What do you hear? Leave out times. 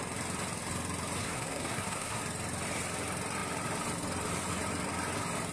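Small single-cylinder petrol engine (170F, 7 hp) on a log splitter running steadily and loudly, belt-driving the splitter's flywheel.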